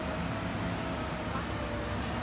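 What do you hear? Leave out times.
Fire trucks' diesel engines running steadily at the fireground, a continuous drone with no change in pitch.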